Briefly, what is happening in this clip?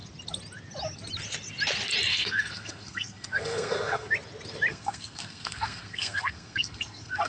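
Grey francolin chicks chirping: many short, high-pitched chirps scattered all through.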